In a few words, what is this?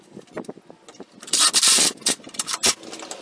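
power drill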